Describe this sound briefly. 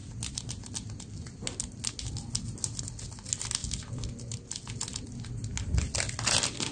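Thin plastic bag crinkling and rustling in the hands while citric acid crystals are worked out of it into a small plastic measuring spoon: a steady stream of small irregular crackles.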